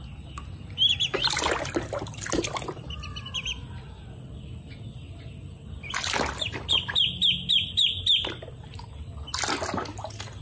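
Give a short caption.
Ducklings bathing in a basin of water: splashing and flapping as they dip and shake, with several sharp splashes. Between them come short, rapid runs of high peeping.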